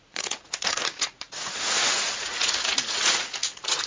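Plastic packaging crinkling and rustling as packs of soft-plastic fishing worms are handled, starting about half a second in and busiest in the middle.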